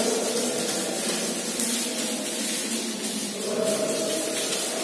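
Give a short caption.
Hand-held whiteboard eraser rubbing back and forth across a whiteboard, wiping off marker writing.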